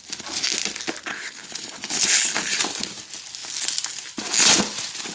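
Plastic bubble-wrap packaging crinkling and rustling as it is cut with scissors and pulled open around a boxed item, in several irregular bursts, the loudest about four and a half seconds in.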